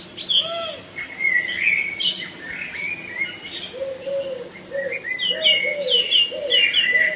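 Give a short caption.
Several songbirds singing in the evening chorus: short, varied phrases, some of them quick runs of repeated notes, with brief pauses between.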